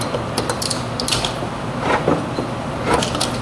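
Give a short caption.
Socket ratchet wrench clicking and metal tools clinking as the bolts of an engine's side cover are undone, over a steady low hum.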